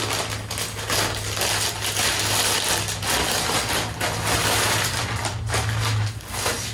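Plastic packaging rustling and crinkling irregularly as a courier's plastic mailer bag is opened and a shirt in a clear plastic bag is pulled out. A steady low hum runs underneath.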